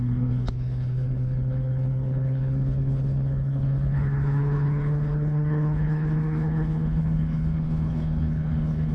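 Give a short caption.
Van engine under way, heard from inside the cab.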